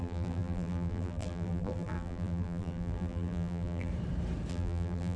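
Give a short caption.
Steady low background hum and rumble of the room.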